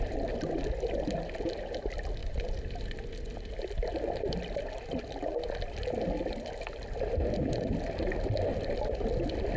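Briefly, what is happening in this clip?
Water sloshing and swishing around a camera held just under the surface while a snorkeler swims, heard muffled, in uneven surges.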